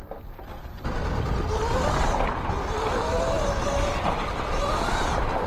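Sur Ron 72-volt electric motor in a converted go-kart whining under hard acceleration, its pitch wavering and rising, over a heavy rush of wind and tyre noise. The sound jumps much louder about half a second in.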